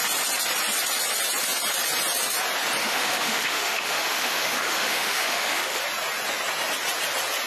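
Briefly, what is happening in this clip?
Rocky forest stream rushing steadily, an even water noise throughout.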